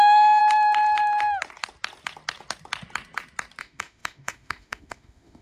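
Electric violin holding the last note of the piece, sliding up into it and cutting off about one and a half seconds in. Then clapping in an even beat, about four to five claps a second, fading out near the end.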